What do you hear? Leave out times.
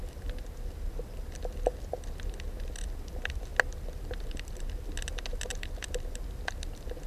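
Underwater ambience on a coral reef: a steady low rumble of moving water with scattered sharp clicks and crackles throughout.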